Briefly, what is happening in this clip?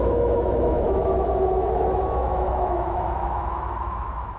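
Wolves howling: long, slowly gliding calls that overlap, one falling and another rising, over a steady low drone.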